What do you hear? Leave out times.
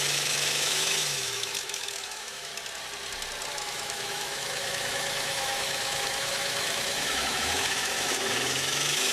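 Car engine running with a rattle from the engine bay.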